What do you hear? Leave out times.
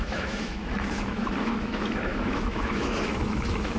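Mountain bike riding down a dry dirt trail: a steady rush of tyre noise on dirt and loose stones, with a few sharp clicks and rattles from the bike.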